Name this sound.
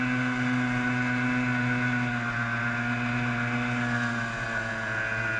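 outboard motor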